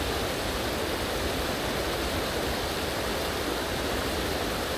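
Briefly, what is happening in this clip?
Water of a shallow, stony river riffle rushing steadily.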